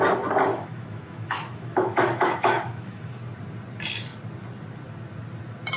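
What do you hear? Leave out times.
Wooden spoon stirring chopped pecans toasting in butter in a small saucepan, with scattered light knocks and scrapes against the pan.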